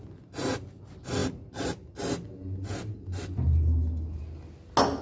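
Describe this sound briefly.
Metal tool clicks and knocks from a spanner working the shock absorber mounting bolts inside a Bosch front-load washing machine.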